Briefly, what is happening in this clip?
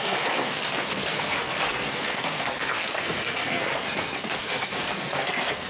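Heavy rain and large hailstones pelting the ground, a dense, steady downpour noise.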